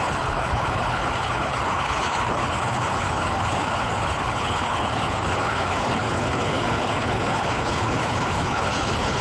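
Strong wind blowing steadily, rumbling on the microphone, as a small three-bladed wind turbine spins in it.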